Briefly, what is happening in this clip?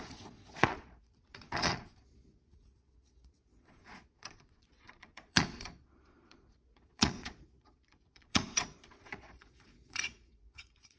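Hard plastic model-kit sprue frames being handled and set down on a cutting mat: about a dozen sharp, irregular clicks and clacks.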